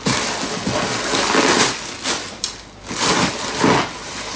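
Clear plastic wrapping crinkling and rustling as it is handled and pulled out of a new handbag, coming in several bouts with short lulls between.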